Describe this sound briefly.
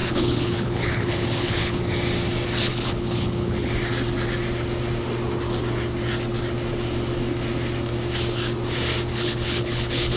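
Pencil sketching on paper: faint scratchy strokes coming in clusters with short pauses between them, over a steady low hum.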